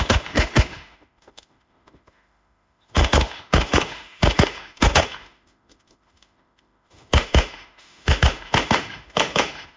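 Rapid pistol fire from a CZ Shadow 2 OR 9mm in three strings of quick shots: a short string right at the start, then two longer strings about two and a half and six and a half seconds in, with short silent pauses between.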